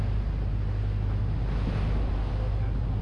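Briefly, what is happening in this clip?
A fishing boat's engine running with a steady low hum, mixed with water rushing past and wind blowing across the microphone.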